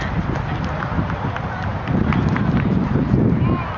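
A roundnet rally: short sharp slaps of hands striking the ball and the ball hitting the net, a few in quick succession, over wind buffeting the microphone and background voices.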